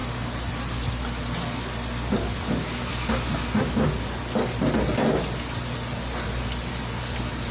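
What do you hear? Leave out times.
Steady rush of running water.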